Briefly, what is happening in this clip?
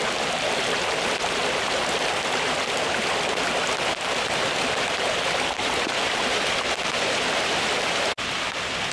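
Steady rain falling.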